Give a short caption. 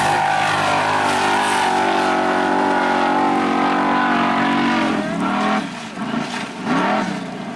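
Formula Offroad buggy's engine running flat out at high, steady revs.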